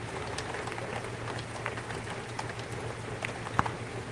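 Rain falling on gravel: a steady hiss of rain with single drops ticking sharply here and there, over a low steady hum.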